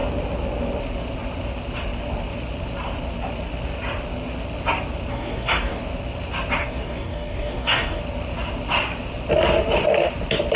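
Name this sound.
makeup tools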